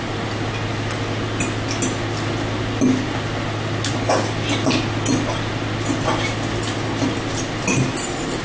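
Metal forks clinking and scraping against bowls of spaghetti while eating, a scatter of short clinks with the loudest about two and a half seconds in. A steady low hum runs underneath and stops near the end.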